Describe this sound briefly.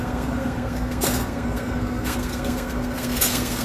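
Heavy-duty aluminium foil crinkling and rustling in irregular crackles as it is folded and pressed around a brisket, over a steady low hum.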